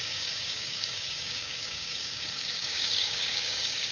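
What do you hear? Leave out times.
Masala-coated karimeen (pearl spot fish) sizzling steadily as it fries in hot oil; the hiss starts abruptly and stays even.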